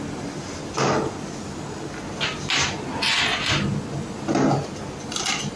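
Hard plastic alarm host units being handled on a wooden table. There is a sharp knock about a second in, then a run of clicks and taps as one unit is lifted off the stack and its USB ports are handled.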